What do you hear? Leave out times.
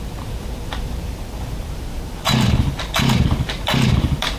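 A few short bursts of noise.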